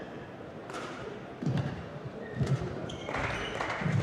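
Sports-shoe squeaks and dull footfall thuds on a badminton court as players move between points, a few thuds about a second apart with short high squeaks around the middle.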